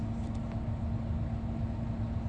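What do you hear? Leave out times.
Steady low diesel drone of a stopped passenger train idling.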